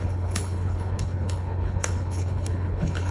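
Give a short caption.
Small clicks and rustles of craft paper being handled and folded by hand, over a steady low hum.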